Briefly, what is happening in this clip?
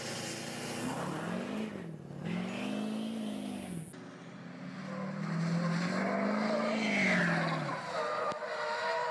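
Duramax V8 turbo-diesel pickup running hard and accelerating, its engine note rising and falling several times.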